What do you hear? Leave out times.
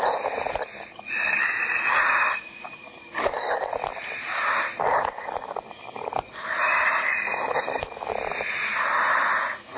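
A diver breathing hard through his breathing apparatus.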